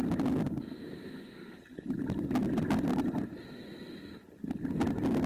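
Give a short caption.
A diver breathing underwater through a scuba regulator.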